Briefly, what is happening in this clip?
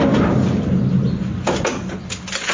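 Wooden lectern being broken apart by hand: a long run of knocks, cracks and clatters of wood.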